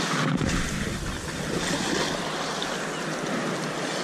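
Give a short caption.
Small waves breaking and washing on a shingle beach, rising and falling as each one comes in, with wind buffeting the microphone.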